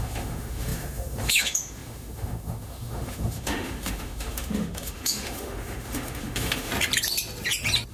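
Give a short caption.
Caged lovebirds giving short, high chirps and squeaks now and then, with light clicks and scuffles.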